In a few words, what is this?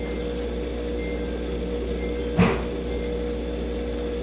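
dishwasher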